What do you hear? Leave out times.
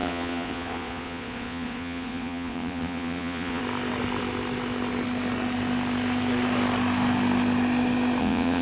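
Electric Henseleit TDR model helicopter with a Kontronik Pyro 700 motor and 710 mm carbon blades.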